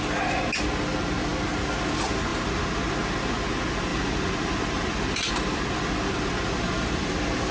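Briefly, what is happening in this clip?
Steady hum of a fan running inside a small fish house.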